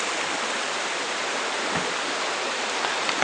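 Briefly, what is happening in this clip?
Steady rushing of a shallow, fast river running over rocks, with a few faint ticks.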